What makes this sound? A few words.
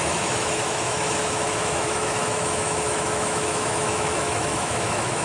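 jet engine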